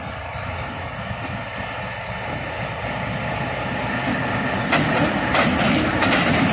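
An RGE-24 diesel locomotive's engine running as it approaches and passes close by, growing steadily louder. From about four and a half seconds in, a run of sharp clacks as its wheels cross the diamond crossing's rail joints.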